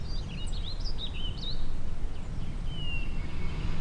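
Small songbirds chirping over a steady low rumble of outdoor background noise: a flurry of quick chirps in the first two seconds, then one falling whistle about three seconds in.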